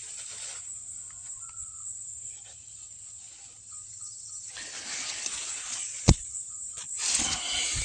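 Handling noise from a handheld phone pushed in among eggplant leaves: a sharp knock about six seconds in, then leaves rustling against it near the end, over a steady high-pitched hum and a few faint short chirps.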